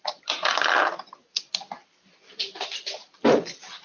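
Computer keyboard typing and clicking in short, scattered bursts over an open webinar microphone, with silence between the bursts and one louder knock near the end.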